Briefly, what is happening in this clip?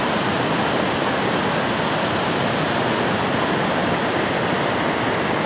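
Fast-flowing mountain stream rushing over rocks in white water: a steady, unbroken sound of running water.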